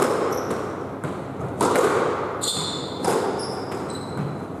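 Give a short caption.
A squash rally in a 2-on-1 boasting drill.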